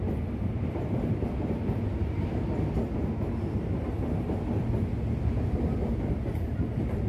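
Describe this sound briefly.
CPTM electric commuter trains running past the platform: a steady rumble of wheels on rails with clickety-clack over the joints.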